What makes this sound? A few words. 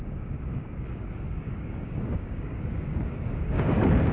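wind noise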